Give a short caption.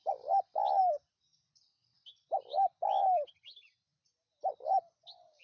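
Spotted dove cooing.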